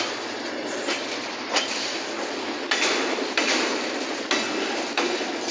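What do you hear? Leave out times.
Freight train of hopper wagons rolling past: a steady rumble of steel wheels on rail.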